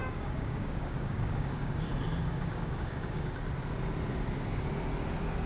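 Steady low rumble of city street traffic, with a brief pitched tone at the very start.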